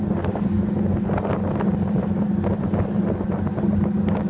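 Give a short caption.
Boat's engine running with a steady hum, with wind buffeting the microphone and a few knife chops on the cutting board as baitfish are cut.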